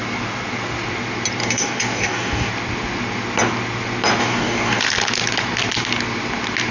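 A metal spoon and a ceramic mug clink on a glass tabletop, with a few sharp clinks including two louder ones in the middle. This is followed by a quick run of crinkling and crackling from a plastic packet being handled.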